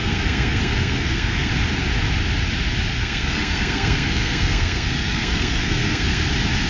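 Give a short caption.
Steady, loud rushing roar of a large waterfall on the Yellowstone River, heard close up from the brink, with deep rumble and hiss and no let-up.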